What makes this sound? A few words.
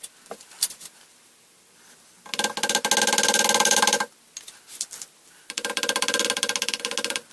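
wood carving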